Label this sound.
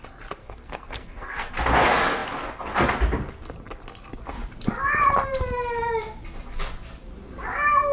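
cat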